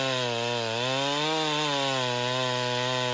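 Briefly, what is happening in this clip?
Chainsaw in an Alaskan chainsaw mill ripping a pine log lengthwise into a slab, its two-stroke engine held at high speed under load throughout.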